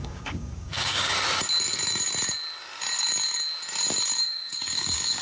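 Angle grinder with a PCD diamond cup wheel grinding a concrete floor to prepare the surface for repair mortar: about a second in, a loud rasp as the disc bites the concrete, then a steady high whine from the grinder with uneven scraping underneath.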